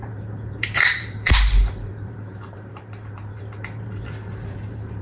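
A 330 ml aluminium ring-pull can of lager being opened: two clicks as the tab is lifted, then a sharp crack and a brief hiss of escaping gas about a second in.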